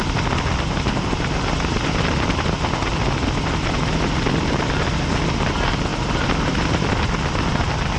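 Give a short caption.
Helicopter in flight, recorded aboard: a steady, dense rotor and engine rumble, heaviest in the low end.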